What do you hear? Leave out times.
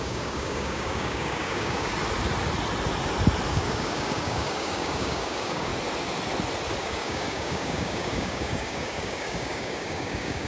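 Creek white water rushing over rocks, a steady rush of running water.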